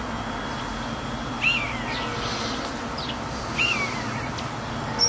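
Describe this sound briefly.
Small songbirds giving short, scattered chirps.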